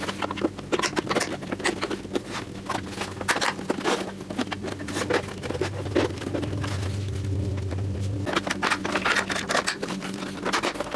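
Hard plastic clicking and rattling as a painted towing-mirror cap is handled and pressed onto the mirror housing, with a few louder clicks near the end.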